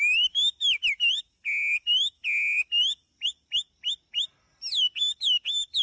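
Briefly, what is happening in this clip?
Chinese hwamei singing: a long, nearly unbroken run of quick, varied whistled phrases.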